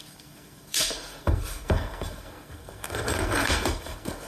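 A cardboard box being handled and its packing tape slit open with a pocketknife: a sharp click about a second in, a few knocks, then scratching and rustling of cardboard and tape.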